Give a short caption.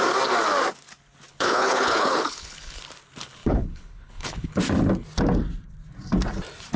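Chainsaw running and cutting firewood.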